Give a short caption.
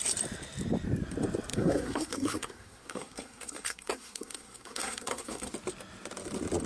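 Irregular clicking, clinking and rustling as jig fishing tackle (lure, hook and metal sinker) is handled.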